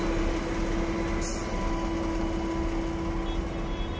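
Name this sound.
truck engine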